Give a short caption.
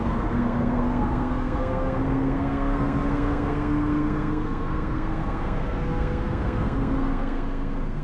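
BMW M2 CS Racing's twin-turbo straight-six heard from inside the cabin under hard driving on track. The engine note climbs steadily in pitch and falls back a few times at gear changes or lifts, over constant road and wind noise.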